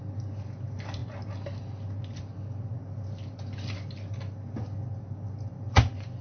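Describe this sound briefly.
A knife chopping through cooked chicken on a chopping board.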